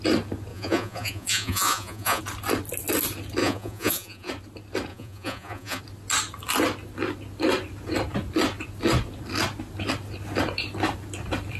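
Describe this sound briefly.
A person chewing a crisp lettuce-leaf wrap of spicy snail salad close to the microphone. Crunching comes in irregular clusters.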